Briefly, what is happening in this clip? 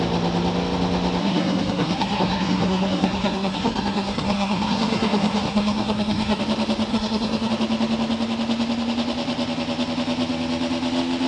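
Turbocharged diesel pickup engine under full load pulling a sled.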